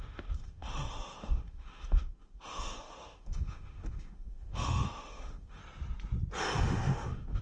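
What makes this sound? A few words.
breathing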